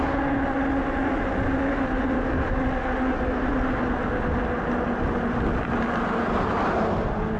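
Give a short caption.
Nakto F6 electric fat bike riding on asphalt: a steady hum from its drive and fat tyres over wind rush.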